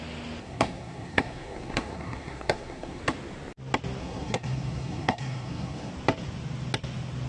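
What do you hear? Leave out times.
Hatchet chopping into a fallen branch on the ground.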